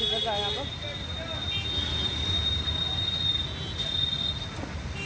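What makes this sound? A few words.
traffic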